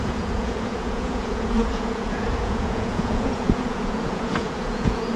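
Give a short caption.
Wild honeybee swarm buzzing as it is hived into a box: a dense, steady hum.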